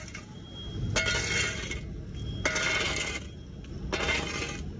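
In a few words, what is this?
shovel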